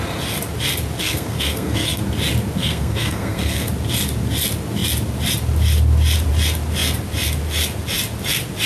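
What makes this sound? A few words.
razor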